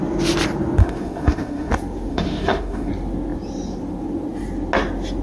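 Scattered small clicks and taps of hard plastic parts being handled: the toothed pulley gear and gearbox housing of a robot vacuum's main-brush drive. A faint steady low hum sits underneath, and the sharpest click comes near the end.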